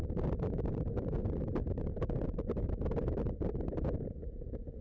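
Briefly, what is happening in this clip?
Motorcycle riding along at speed, heard through a bike-mounted camera's microphone: wind rushing and buffeting over the mic, with engine and road noise underneath.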